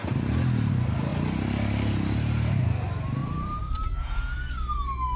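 A loud, low engine drone from a heavy vehicle. About two and a half seconds in, an emergency vehicle's siren starts a slow wail, rising in pitch and then beginning to fall.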